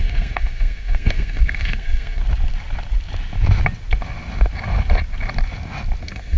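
Mountain bike rolling fast downhill over a rough dirt trail: tyre noise on the loose dirt with frequent knocks and rattles from the bike over bumps, heard through a rider-mounted action camera. It eases off about halfway through.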